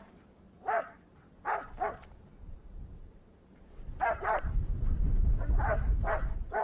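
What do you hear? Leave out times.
Alaskan malamute barking: about ten short barks in irregular runs, some in quick pairs.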